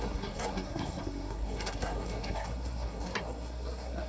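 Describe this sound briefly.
Toyota FJ40 Land Cruiser's inline-six engine running steadily, heard from inside the cab as it crawls an off-road trail.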